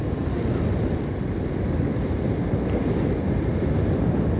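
Motorcycle riding along a road: a steady rush of wind buffeting the microphone over the running engine.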